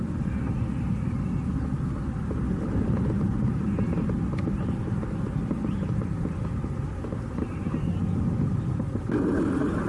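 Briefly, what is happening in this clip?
Distant low rumble of a Boeing 737-700's CFM56-7B jet engines as the airliner climbs away after takeoff. The rumble is steady.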